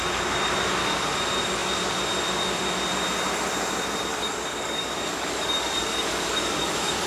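Steady machinery noise of a car ferry's engine room: a dense, continuous low hum with a thin, constant high whine over it.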